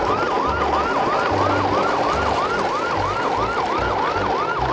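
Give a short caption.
A siren yelping.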